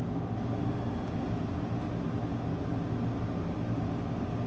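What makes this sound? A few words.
fan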